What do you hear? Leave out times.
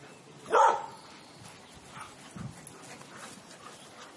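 Dogs barking in short, sharp barks while chasing each other in play.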